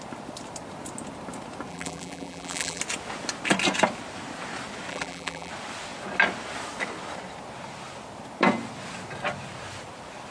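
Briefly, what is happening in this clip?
Split wooden kindling knocking and clattering against a Pomoly metal tent stove and against itself as it is fed into the firebox.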